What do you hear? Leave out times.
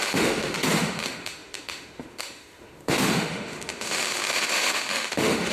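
Aerial fireworks bursting overhead.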